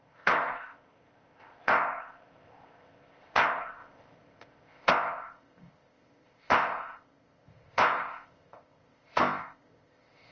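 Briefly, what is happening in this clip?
Chef's knife chopping a block of dark chocolate on a wooden cutting board.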